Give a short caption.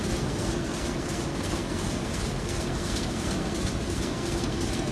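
A departing train with a steady engine drone.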